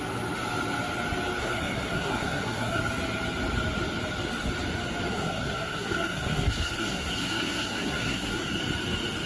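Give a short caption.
Tobu 50000 series electric train braking to a stop alongside the platform: a whine from its drive slowly falling in pitch over the rumble of its wheels on the rails.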